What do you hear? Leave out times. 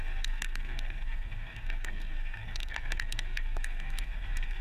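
2015 Jeep Wrangler Sport's 3.6-litre V6 running steadily as it creeps through deep trail water.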